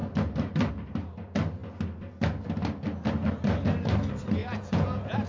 Sound effects > Human sounds and actions
traditional event in Czech
drums, czech